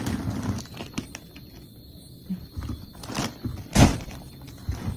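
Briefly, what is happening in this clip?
Plastic bags and wrapping rustling and crinkling as packets are lifted out of a cardboard box, with a few sharp crackles.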